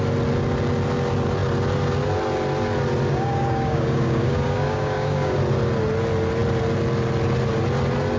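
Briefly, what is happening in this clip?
Mud trucks' engines held at high revs under heavy load as they strain against each other in a tug-of-war pull.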